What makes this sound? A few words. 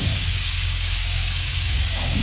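hiss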